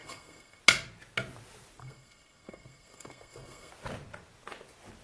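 Footsteps over a rubble-strewn floor: irregular knocks and scuffs, the sharpest and loudest a little over half a second in.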